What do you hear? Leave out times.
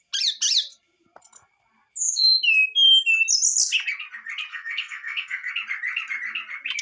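Brown-chested jungle flycatcher singing in varied phrases of short, high, falling whistled notes, with pauses between them.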